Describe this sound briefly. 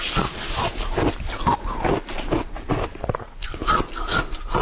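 A mouthful of crushed ice being chewed close to a clip-on microphone: rapid, irregular crunching.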